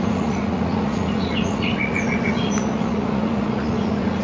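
Pellet grill's combustion fan running with a steady hum, turned down on a fan rheostat to the startup setting while the igniter is on. Birds chirp in the background, with a quick run of short chirps about two seconds in.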